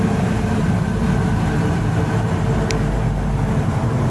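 A loud, steady low rumble with a deep held hum in it, cutting off abruptly shortly after.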